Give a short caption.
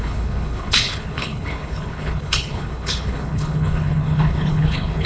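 Fresh green vegetable stems snapped and torn apart by hand, giving a series of crisp, irregularly spaced snaps over a low steady hum.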